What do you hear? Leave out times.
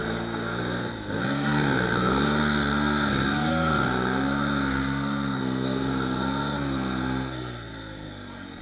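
Snowmobile engine under throttle through deep snow.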